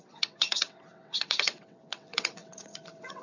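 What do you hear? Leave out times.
Wood chisel being driven into a joint in a wooden chair frame, struck in quick bursts of sharp taps, several close together in each burst.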